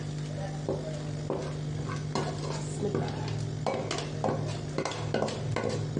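Metal spoon scraping and knocking against a steel pan as thick spiced meat masala is scraped out and slides into a pot of hot broth: irregular scrapes and clinks, about one or two a second, over a steady low hum.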